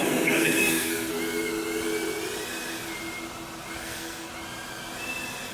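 Motors and propellers of a 2-inch FPV whoop drone whining in flight, the pitch rising and falling with the throttle, loudest about half a second in.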